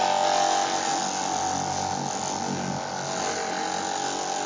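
Handheld electric orbital polisher running steadily while buffing car paintwork, a constant motor whine.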